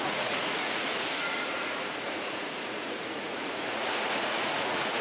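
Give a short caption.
Swimmers racing butterfly in an indoor pool.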